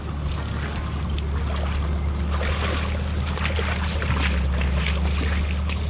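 A steady low engine drone, with scattered splashes and sloshing as a fishing net is hauled through shallow pond water.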